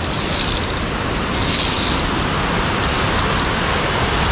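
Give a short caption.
Steady rushing roar of the Stuibenfall, a tall alpine waterfall: a dense, even noise of falling water.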